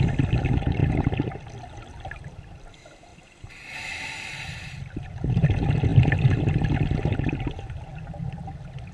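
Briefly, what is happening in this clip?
Scuba diver breathing through a regulator underwater, heard through the camera's housing. Each inhale is a short hiss.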